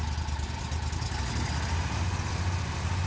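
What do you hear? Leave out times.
Twin outboard motors running together, a steady low drone, as the boat is under way.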